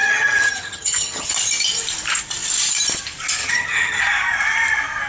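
Rooster crowing twice: a short crow at the start and a longer one beginning about three and a half seconds in that falls in pitch at the end.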